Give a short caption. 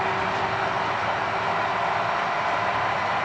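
Volvo B9TL double-decker bus under way, heard from inside on the upper deck: its nine-litre six-cylinder diesel running at a steady pace over road noise, with a constant whine and no change in pitch.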